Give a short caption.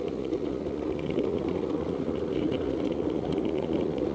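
Model diesel multiple unit running steadily along the layout's track.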